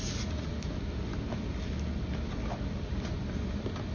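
Light rustling and faint clicks of cardboard-and-plastic toy-car boxes being handled, with a short rustle at the start and a sharper click near the end.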